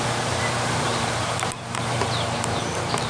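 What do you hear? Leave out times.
Woodland ambience: a steady hiss with scattered sharp clicks and a few short, high bird chirps.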